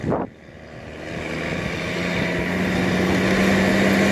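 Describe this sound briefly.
Case IH tractor's diesel engine running as it drives along a gravel road hauling a grain trailer.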